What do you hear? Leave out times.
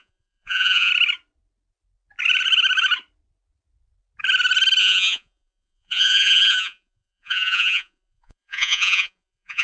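Repeated calls of an Asian palm civet (musang pandan), a lure recording for calling in wild civets.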